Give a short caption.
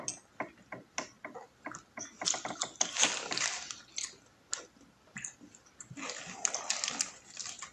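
Close-up chewing and biting of a footlong roll, with many small wet mouth clicks and smacks and short pauses between mouthfuls.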